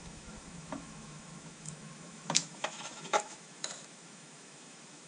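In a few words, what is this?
machine vice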